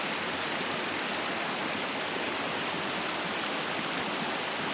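Shallow creek running over rocks and stones: a steady rush of water.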